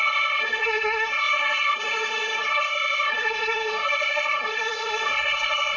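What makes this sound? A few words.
siren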